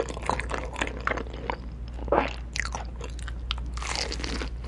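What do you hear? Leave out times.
Close-miked biting and chewing of sauce-glazed crispy fried chicken (KFC smokey barbecue chicken): many sharp, irregular crunches from the coating as it is bitten and chewed.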